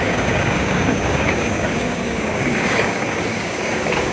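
LNER B1 steam locomotive moving slowly, a steady rumble with a sharp knock at the start and a fainter one about three seconds in.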